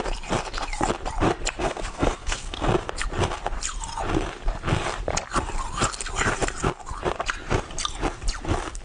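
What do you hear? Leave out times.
Close-miked biting and chewing of a block of frozen basil-seed ice: dense, continuous crunching and cracking.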